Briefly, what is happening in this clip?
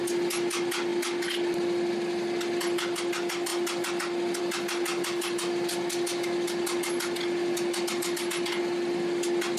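Hot steel billet being forged: many quick, irregular hammer blows on steel over a steady machine hum.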